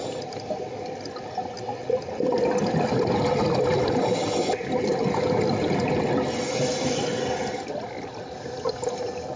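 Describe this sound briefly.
Scuba regulator breathing underwater: a short hiss on each inhale.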